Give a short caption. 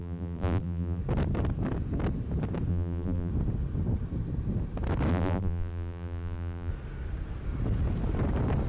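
Wind buffeting the microphone while riding a motor scooter at speed, over the scooter's engine and road noise.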